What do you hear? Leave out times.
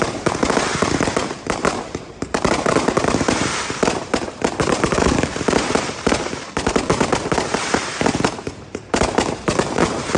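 Fireworks display: a dense, nearly continuous run of bangs and crackling from aerial shells bursting.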